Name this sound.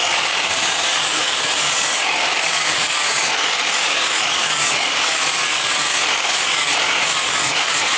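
angle grinder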